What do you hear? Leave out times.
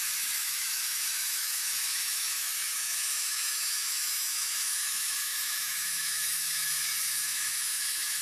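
WS-P1530 CNC plasma cutting machine with a 200 A plasma power supply cutting metal plate: the torch's plasma arc and air jet make a steady, loud hiss. A faint low hum comes and goes underneath.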